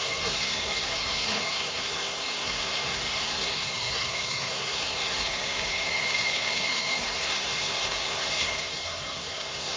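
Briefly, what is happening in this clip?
KitchenAid Artisan stand mixer running at high speed, its paddle creaming butter, margarine and sugar in the steel bowl: a steady motor whine with a few light clicks.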